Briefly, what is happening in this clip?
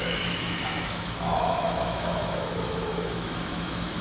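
A tenor singing a rapid tongue trill, a rolled 'r' carried on pitch, in short phrases.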